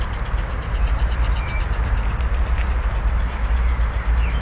botanischer garten, Berlin, Germany - irrigation
traffic noise, birds, sandy pathway
16 May 2013, 11:47